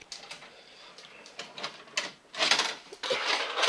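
A VCR stopping and ejecting a VHS cassette: a run of short mechanical clicks from the tape mechanism, with brief rustling bursts of the cassette being handled near the end.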